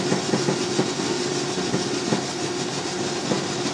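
Running fusor rig: a steady machine hum with a constant hiss, and irregular faint ticks scattered through it while the tank is still conditioning and outgassing.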